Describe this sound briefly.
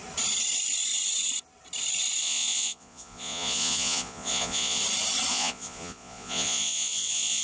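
Gouge cutting eucalyptus spinning on a wood lathe.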